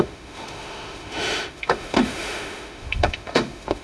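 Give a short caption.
Sharp knocks and clatter of hard plastic as the muddy air box of a flooded Yamaha Rhino side-by-side is worked loose and lifted out by hand.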